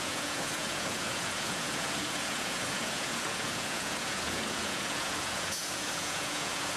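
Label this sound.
band saw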